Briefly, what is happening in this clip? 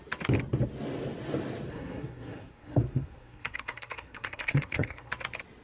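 Handling sounds of a small black-painted wooden shelf unit being set down on a wooden desk and objects being put on its shelves.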